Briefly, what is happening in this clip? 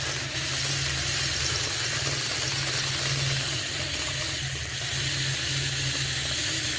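Electric drill running steadily with a 10 mm bit, counterboring the pinch-bolt hole of a Shimano Deore Hollowtech crank arm so a bolt head will sit recessed.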